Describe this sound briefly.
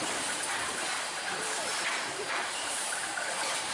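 Spinning wild-mouse roller coaster car running along its steel track: a steady, noisy rumble and rush of wheels on rail.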